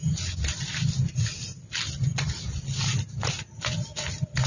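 Hand mixing moist grated cassava with grated coconut in a stainless steel bowl: irregular rustling and scraping of the grated mass, with light scrapes against the metal.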